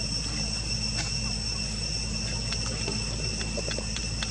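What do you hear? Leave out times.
Steady high-pitched drone of insects such as crickets or cicadas.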